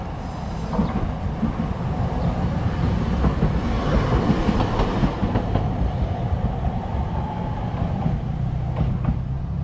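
Toden Arakawa Line tram passing close by on its rails, wheels running over the track. It is loudest about halfway through and fades as it moves off, with a faint whine that drops slightly in pitch as it recedes.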